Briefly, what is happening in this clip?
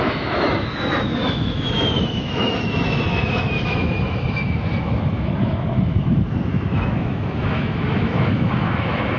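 A-10 Thunderbolt II's twin TF34 turbofan engines in flight.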